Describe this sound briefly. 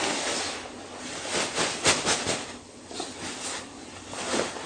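Bedding rustling as a bed is made by hand: the duvet and pillow are swished and smoothed in a series of soft bursts.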